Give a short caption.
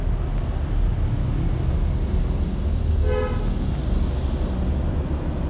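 Steady low rumble of distant traffic.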